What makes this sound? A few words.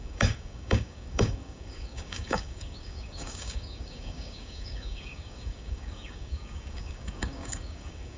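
wood chopping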